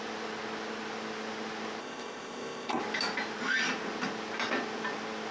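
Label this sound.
backhoe thumb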